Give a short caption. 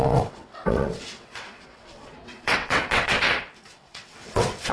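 A rubber mallet tapping a marble slab in clusters of quick knocks, bedding it down into wet mortar to bring it level under a spirit level.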